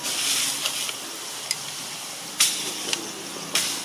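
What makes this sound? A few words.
ambience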